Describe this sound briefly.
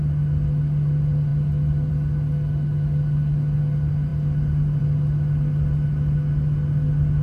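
Boeing 737 cabin noise while taxiing: a steady low hum from the engines and cabin systems, with a rumble underneath.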